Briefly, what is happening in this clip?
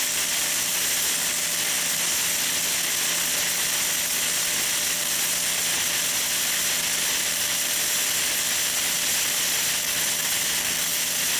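Gasless flux-core arc welding on 2 mm steel with a Parkside PIFDS 120 A1 inverter welder: the arc crackles and hisses steadily without a break. A low steady hum sits under it.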